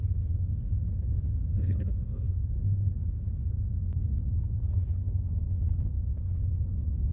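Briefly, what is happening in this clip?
Car driving on a gravel dirt road, heard from inside the cabin: steady low engine and tyre rumble, with a few brief clicks.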